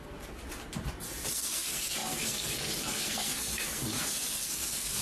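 Water running steadily from a kitchen tap, starting about a second in and stopping just before the end.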